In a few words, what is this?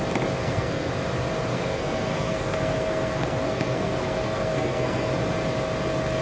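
machine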